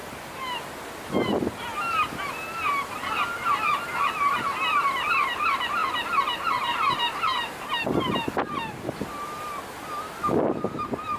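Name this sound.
bird flock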